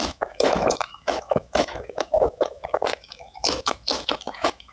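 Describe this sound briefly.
A person chewing and crunching food close to the microphone.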